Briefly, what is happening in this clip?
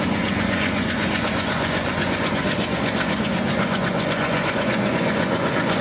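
Twin ALCO WDM3A diesel locomotives working hard under power, their 16-cylinder ALCO engines chugging with a deep, steady beat over the rumble and clatter of wheels on rail.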